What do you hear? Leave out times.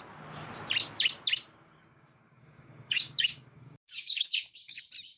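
Bar-winged prinia (ciblek) singing vigorously: bursts of rapid, sharp high chirps run together into quick trills, with spaced single notes between the bursts.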